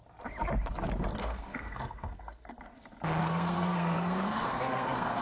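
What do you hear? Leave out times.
Yamaha Banshee ATV's two-stroke twin engine revving up and down as it rides.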